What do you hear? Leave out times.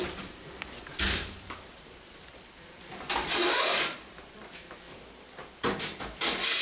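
Scattered knocks and rustling noises.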